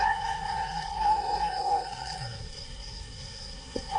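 Jackal howling: one long wail that falls slightly in pitch over about two and a half seconds, then a second wail starts near the end. A steady insect chirping runs underneath.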